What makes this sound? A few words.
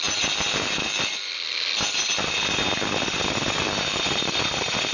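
angle grinder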